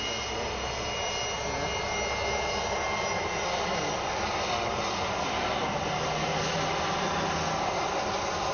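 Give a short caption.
Fokker 100 airliner's twin rear-mounted Rolls-Royce Tay turbofans running as it rolls along the runway.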